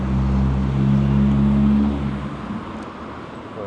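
A motor vehicle's engine running close by on a city street, a steady low hum that stops about two and a half seconds in, over general traffic noise.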